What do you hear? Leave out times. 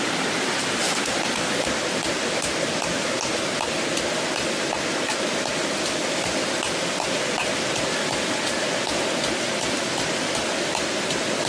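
Pestle pounding in a mortar.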